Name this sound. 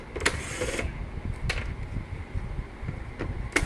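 electric screwdriver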